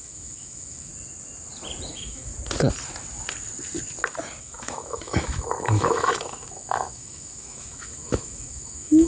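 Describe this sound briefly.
Steady high-pitched buzz of an insect chorus, with a few sharp knocks and some rustling handling sounds over it.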